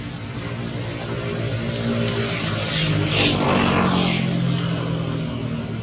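A steady low engine hum from a motor vehicle. In the middle it swells into a louder rushing noise, then fades back.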